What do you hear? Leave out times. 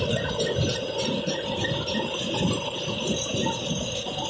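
Machinery running with a steady hum and rapid, light metallic ticking and jingling throughout, with a few sharper ticks standing out.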